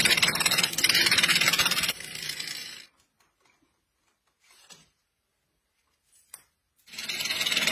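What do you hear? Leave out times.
Wood lathe spinning a rough wood blank while a hand-held gouge cuts into it: a loud, steady, noisy cutting sound.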